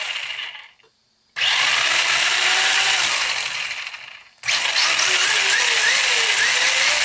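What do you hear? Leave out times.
Newly fitted brushless motor and gear drivetrain of a Tamiya Gravel Hound RC buggy spinning the wheels freely off the ground, throttled up and down on the transmitter during its first test run. A whirring whine whose pitch rises and falls over and over, in several long spells with brief stops between them.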